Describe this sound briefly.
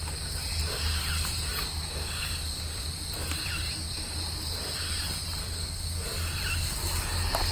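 Steady high-pitched trilling of insects.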